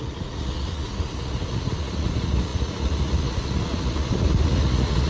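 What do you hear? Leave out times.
Low, steady rumble of vehicle engines idling.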